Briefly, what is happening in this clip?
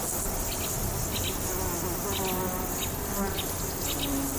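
Meadow insects chirping: a dense, high-pitched rapid chirring throughout.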